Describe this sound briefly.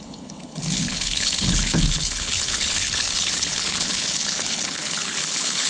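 Food frying in hot oil in a pan.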